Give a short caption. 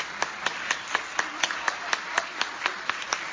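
Audience applauding.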